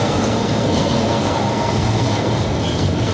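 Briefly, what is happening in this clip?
Kolkata tram car running along its rails, heard from inside the car: a steady, loud rolling noise of wheels and car body.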